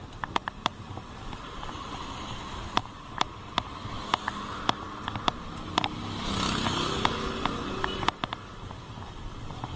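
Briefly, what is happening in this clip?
Road traffic heard from a moving bicycle.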